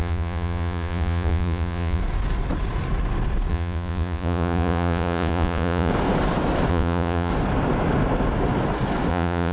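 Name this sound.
car interior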